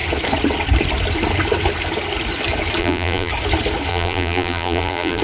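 Shallow stream trickling steadily over stones.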